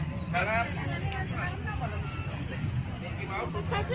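Voices of people talking in the background over a steady low rumble.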